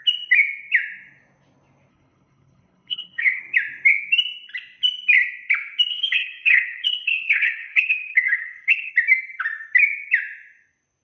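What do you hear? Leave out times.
Yellow-vented bulbul (trucukan) singing: fast runs of short, bubbling whistled notes, each sweeping quickly up or down.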